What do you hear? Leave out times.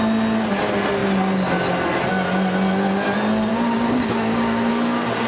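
Race car engine heard from inside the cabin, driven hard through a stage.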